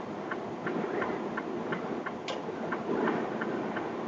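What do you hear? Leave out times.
Steady road and engine noise inside a vehicle's cab on a highway, with a fast, even ticking over it.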